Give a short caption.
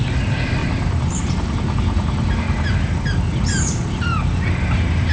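Birds chirping in short, scattered calls outdoors over a low steady hum.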